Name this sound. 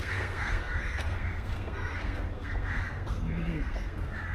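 bird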